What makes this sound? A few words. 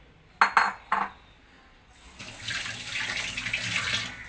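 cookware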